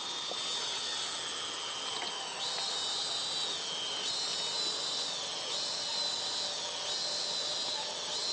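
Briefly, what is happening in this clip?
Outdoor insect chorus.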